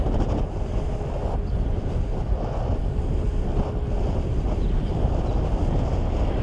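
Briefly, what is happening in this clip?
Loaded mountain bike rolling along a narrow unpaved trail.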